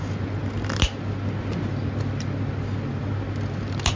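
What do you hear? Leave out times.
Scissors snipping through a paper tag.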